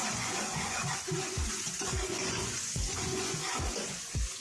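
Onions, garlic, ginger and green chillies sizzling in hot oil in an aluminium pressure cooker, with a ladle stirring and scraping against the bottom of the pot.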